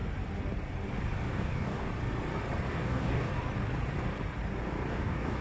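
Motorbike taxi engine and the road traffic around it, a steady low rumble of cars, scooters and buses heard from the bike's pillion seat.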